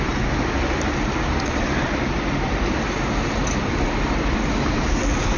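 Onions and mint leaves frying in oil in an aluminium pressure cooker: a steady sizzle, with a few faint scrapes and taps of the steel ladle as they are stirred.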